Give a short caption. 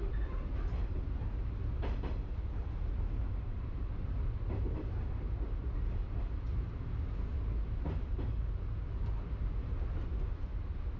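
Electric local train running along the line, heard from inside the rear car.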